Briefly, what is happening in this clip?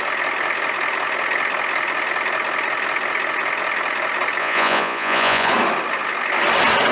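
1993 Ford F-350's 7.3-litre IDI V8 diesel idling steadily after a cold start.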